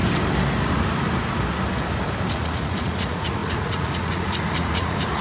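Meat sizzling on a charcoal grill over the steady hum of passing road traffic. From about two seconds in, metal tongs clatter on the grill grate in a quick run of sharp clicks, several a second.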